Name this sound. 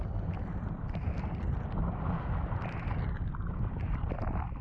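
wind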